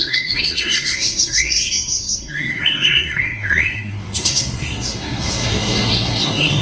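Horsfield's bushlark (branjangan) singing: quick runs of repeated chirping notes for about four seconds, then fainter, scattered notes. A low rumble comes up underneath in the second half.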